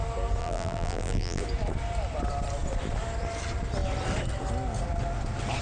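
Footsteps on stone paving: irregular light clicks and taps over a low background rumble, with faint voices in the background.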